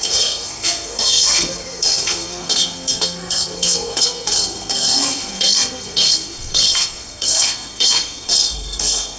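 Roasted coriander seeds being scraped out of an iron kadhai into a steel plate: a run of short metal scrapes against the pan, about three a second, with the seeds rattling onto the plate.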